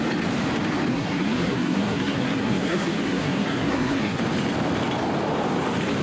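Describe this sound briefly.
Florida East Coast Railway freight cars rolling past close by: a loud, steady rumble and clatter of wheels on the rails.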